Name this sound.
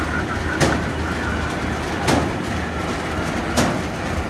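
bag-making machine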